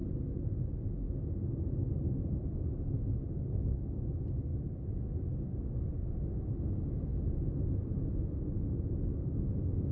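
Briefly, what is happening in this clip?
Road and engine noise heard inside a moving car's cabin: a steady low rumble.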